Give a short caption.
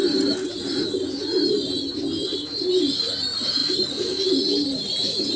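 Domestic pigeons cooing in a loft: many low coos overlapping without a break.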